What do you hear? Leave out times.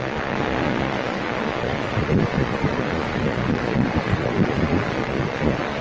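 2004 Lasko Weather Shield box fan switched on.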